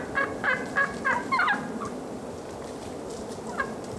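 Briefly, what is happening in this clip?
A flock of wild turkeys calling: runs of short, evenly spaced notes.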